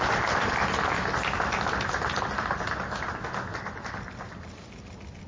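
Audience applause that fades away over about four seconds, leaving faint room noise.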